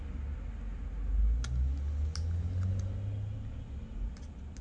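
A precision tri-point screwdriver and a tiny screw clicking against the metal bracket of an iPhone's replacement screen as the screw is set in. About six light, sharp clicks come from about one and a half seconds in, over a low rumble of handling on the bench.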